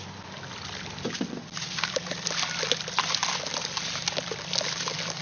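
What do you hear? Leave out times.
Wet sand-cement chunks being crumbled and squeezed by hand into a basin of foamy water: gritty crunching and crumbling mixed with water sloshing and dripping, in irregular crackles with a few louder handfuls.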